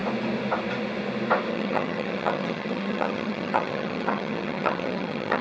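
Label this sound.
knife chopping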